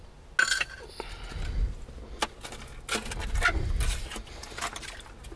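Antique glass bottles clinking as they are handled and set down in a dig pit. A sharp clink with a short ring about half a second in is the loudest, followed by scattered lighter knocks and rustling scrapes.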